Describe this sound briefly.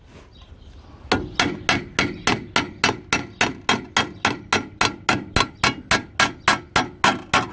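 Hammer peening a scythe blade's edge on a peening anvil.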